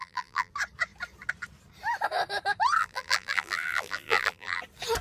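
A young child laughing hysterically: a fast run of short, breathless bursts of laughter, then high squealing laughs whose pitch swoops up and down.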